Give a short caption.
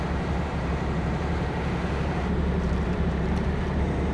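Fishing boat's engine running steadily under way, with the rush of water from the hull and wake.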